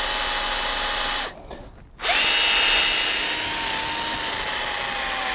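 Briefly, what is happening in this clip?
Cordless drill with a 5 mm wood bit boring through a wooden hatchet handle.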